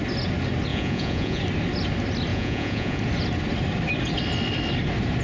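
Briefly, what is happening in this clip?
Steady low outdoor rumble of distant traffic, with a bird's short high call repeating several times.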